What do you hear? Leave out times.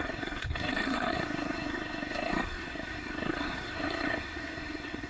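Yamaha YZ426F four-stroke single-cylinder dirt bike engine running at trail speed, swelling and easing with the throttle. Several sharp knocks cut through it.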